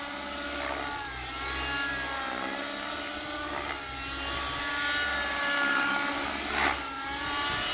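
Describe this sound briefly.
Align T-Rex 600 Nitro model helicopter flying aerobatics: its two-stroke glow engine's whine and the rotor blades' swish, the pitch rising and falling again and again as it manoeuvres.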